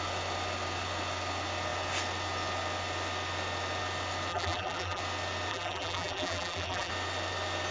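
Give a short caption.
Film projector running: a steady motor hum and whir over hiss.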